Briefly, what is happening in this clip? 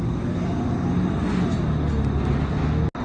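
City transit bus heard from inside the cabin while driving: engine and transmission whine rising in pitch as it pulls away and falling as it slows, several times over, with road rumble and a few short hisses.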